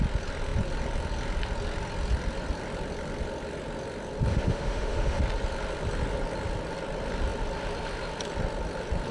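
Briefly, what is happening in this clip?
Wind buffeting the microphone of a camera on a moving bicycle.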